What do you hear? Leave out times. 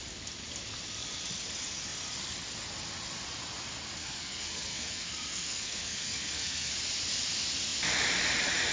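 Steady hiss of light rain.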